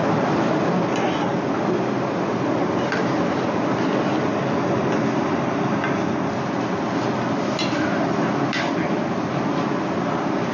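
Broth simmering in a hammered aluminium saucepan over a gas burner, a steady bubbling hiss, with a metal ladle clinking against the pan four times, the last the sharpest.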